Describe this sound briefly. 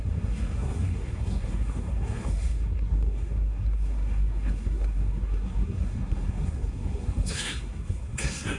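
Cabin noise of a Bogdan A09204 city bus under way: a loud, steady low rumble from its diesel engine and the road, with the body and fittings rattling.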